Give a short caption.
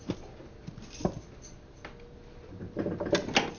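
Metal parts of a kitchen sink faucet clinking and scraping against each other as it is taken apart by hand, in two clusters of sharp, ringing clinks. A faint steady hum runs underneath.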